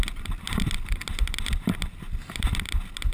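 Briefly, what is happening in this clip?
Mountain bike descending a dirt forest singletrack: tyres rolling and skidding over mud and roots, with the bike rattling and knocking over the bumps throughout.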